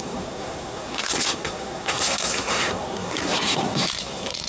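Pages of a thick paperback guidebook being flipped through by hand: a run of short paper rustles, loudest near the end.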